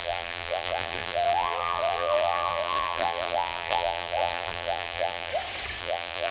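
Rainforest animal calls: a steady series of short rising calls at about three a second, with a brief flurry of overlapping calls about one and a half seconds in, and faint high chirps above.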